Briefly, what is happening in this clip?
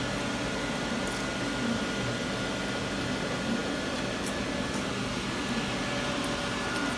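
Steady whir of a laser engraver's fans while it runs, an even hiss over a low hum.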